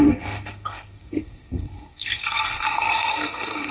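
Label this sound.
liquid pouring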